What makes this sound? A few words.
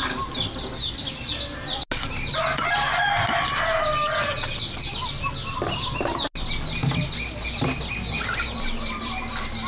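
rooster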